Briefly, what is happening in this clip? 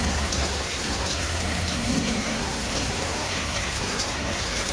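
Heavy rain falling steadily on a wet concrete path and grass: a continuous hiss dotted with many individual drop splashes.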